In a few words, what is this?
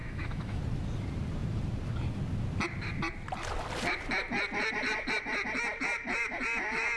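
duck call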